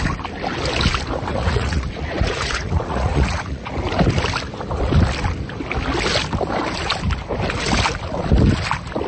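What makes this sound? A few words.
wading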